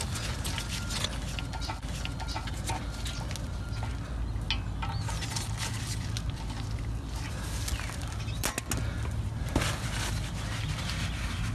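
Hands working on a brake rotor and hub: quiet small taps and handling noises, with one sharp click a little before eight and a half seconds in and a smaller one about a second later, over a steady low hum.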